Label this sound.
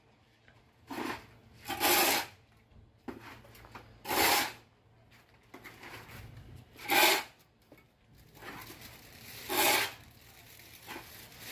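shovel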